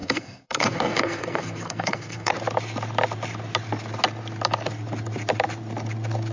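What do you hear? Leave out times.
Hard plastic console trim and cup holder parts clicking, tapping and rattling as they are handled and worked loose, with many short irregular clicks over a steady low hum.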